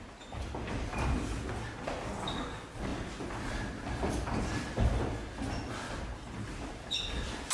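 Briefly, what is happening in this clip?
Longsword fencing bout in an echoing hall: footwork and thuds on a wooden floor, with several sharp sword strikes spread through.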